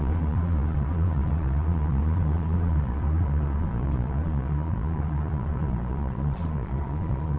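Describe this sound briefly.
DS 7 Crossback E-Tense 4x4's turbocharged four-cylinder petrol engine heard from inside the cabin, accelerating.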